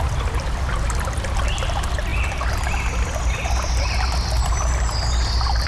Atkociskes, Lithuania, after the rain
Atkočiškės, Lithuania, 1 July 2017